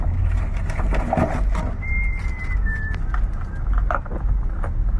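Scattered clicks and knocks of hands working cable lugs and terminals on lead-acid batteries, over a low rumble. Two short high whistle-like tones sound about two and three seconds in, the second slightly lower.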